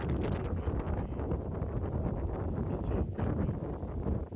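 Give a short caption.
Strong sea wind buffeting the microphone: a steady, loud rumble with gusty flutter.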